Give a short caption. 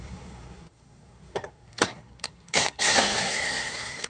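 A few clicks.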